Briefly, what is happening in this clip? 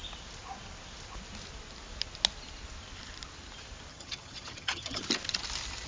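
Outdoor bush ambience.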